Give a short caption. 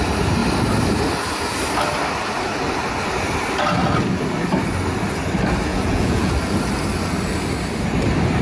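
Xcentric XR80 impact ripper on a Terex RH30F excavator hammering into rock with a steady, rattling clatter over the running diesel engine, punctuated by several sharp knocks as the rock gives.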